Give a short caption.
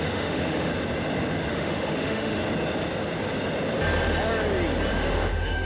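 A freight train of autorack cars rolling past, a steady rush of wheel and rail noise.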